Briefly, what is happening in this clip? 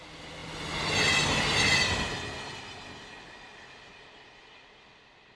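A train passing by.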